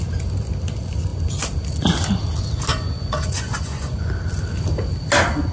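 Scattered clicks and light knocks from a portable gas stove and its folding aluminium windscreen being handled, with two louder knocks near the end.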